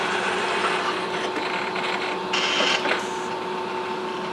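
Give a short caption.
Baxter robot's arm motors whirring as the arm swings back from the workbench, over a steady two-pitch hum.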